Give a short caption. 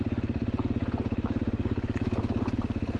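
Dirt bike engine running at a fairly steady speed while riding.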